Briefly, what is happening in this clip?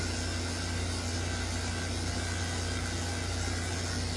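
Electric dog-grooming clippers running with a steady buzz as they shave the tips of a dog's ears.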